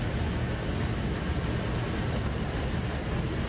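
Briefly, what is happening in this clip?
Loud, steady roar of a waterfall in heavy flow, rushing water pouring over a rock ledge, deepest in the low end.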